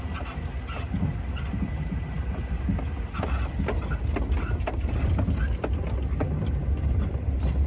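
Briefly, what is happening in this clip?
Vehicle driving along a rough, muddy dirt track: a steady low engine-and-road rumble with frequent irregular knocks and rattles from the bumps.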